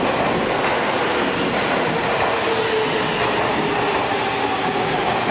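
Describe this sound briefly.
An electric commuter train passing close by, its wheels clattering and clicking over the rail joints, with a whine that falls in pitch as it goes by. The sound builds up, holds loud for most of the pass.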